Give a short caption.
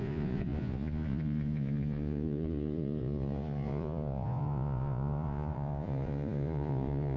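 Several small 90 cc pit bike engines racing, their pitch rising and falling over and over as the riders throttle up and back off.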